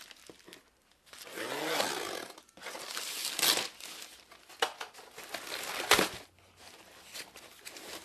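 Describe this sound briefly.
Plastic courier mailer and inner plastic wrapping crinkling and rustling in irregular bursts as a parcel is unpacked by hand, with some tearing and a few sharper crackles.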